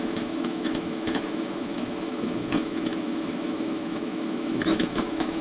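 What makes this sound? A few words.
spoon scraping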